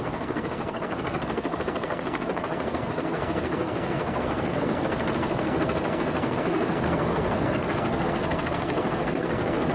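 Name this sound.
helicopter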